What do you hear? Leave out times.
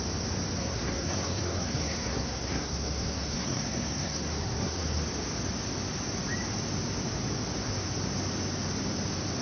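Steady outdoor background noise: a constant high-pitched hiss over a low hum, with a few faint short chirps now and then.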